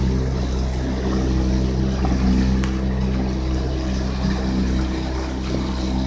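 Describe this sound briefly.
Speedboat engine running steadily underway, a constant low drone.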